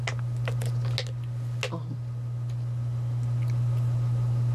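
A handful of sharp clicks and crackles from a plastic water bottle being handled, all in the first two seconds, over a steady low hum.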